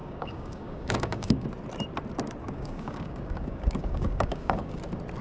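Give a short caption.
Scattered knocks and clatter on a small boat at sea, over steady wind and water noise.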